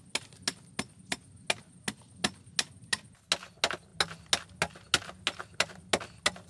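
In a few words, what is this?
digging tool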